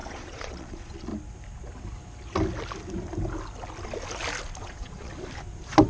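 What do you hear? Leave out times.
Kayak paddle strokes.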